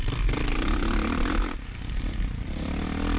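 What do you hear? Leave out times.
Motocross dirt bike engine revving hard as the bike is ridden round a dirt track, its pitch repeatedly rising and falling as the throttle opens and closes.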